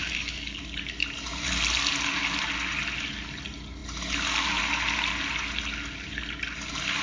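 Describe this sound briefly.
A thin stream of tap water running into a ceramic washbasin, splashing onto the metal pop-up drain.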